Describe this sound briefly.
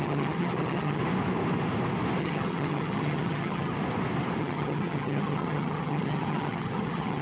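Eicher 557 tractor with a tractor-mounted combine harvester running: the engine and the harvester's chain drives and threshing gear make a steady, dense mechanical noise that slowly grows fainter as the machine moves off into the crop.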